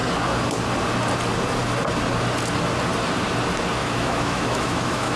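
Steady fish-market background noise with a low hum, broken by two sharp clicks about a half and one and a half seconds in.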